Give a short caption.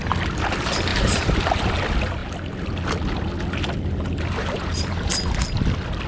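Seaside ambience.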